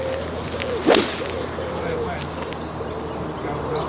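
A golf wedge striking the ball on a full approach shot: one sharp, crisp click about a second in.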